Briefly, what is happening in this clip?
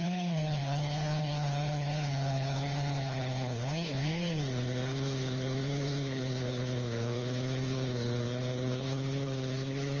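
Stihl MS661 two-stroke chainsaw running at full throttle while cutting white fir. The engine note dips and recovers again and again as the bar loads in the cut.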